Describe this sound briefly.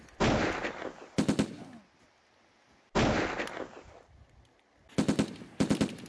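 Gunfire in a firefight.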